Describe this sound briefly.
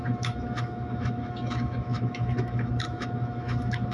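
Close-up chewing of crisp raw cucumber salad: irregular small crunches and mouth clicks, over a steady hum.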